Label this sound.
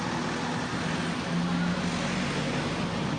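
road traffic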